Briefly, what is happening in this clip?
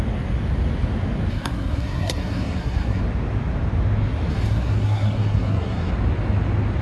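Steady low outdoor rumble.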